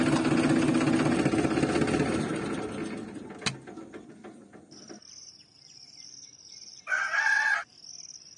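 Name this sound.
tractor engine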